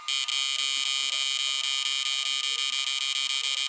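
Homemade two-MOSFET PDC inverter running under a 1500 W load, giving off a loud, steady, high-pitched electrical buzz. It cuts out for a moment right at the start, then resumes.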